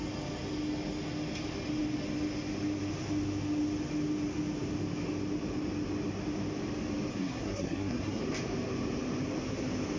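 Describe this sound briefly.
RER MI79 electric train pulling out of a station and accelerating away.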